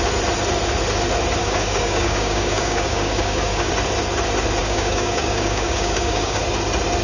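Bosch Classixx 6 front-loading washing machine in its wash cycle, the drum turning a wet pillow: the motor and drum run with a steady hum.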